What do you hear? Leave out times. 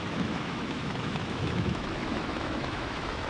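Heavy rain pouring steadily onto a tarp shelter in a thunderstorm, with thunder rumbling.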